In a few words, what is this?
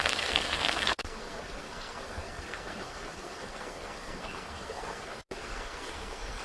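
frying oil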